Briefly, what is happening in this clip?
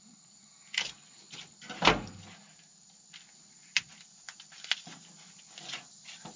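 Clicks, knocks and rustles of a truck's wiring harness being handled and pulled apart by hand.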